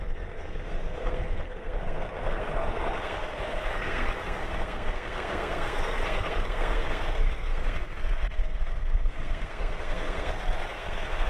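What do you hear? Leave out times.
John Deere 3039R compact tractor's three-cylinder diesel engine running with a steady clatter as the tractor drives forward and back, its pitch shifting slightly now and then.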